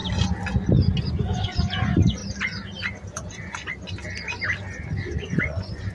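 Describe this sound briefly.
House crows and common mynas feeding together at clay bowls.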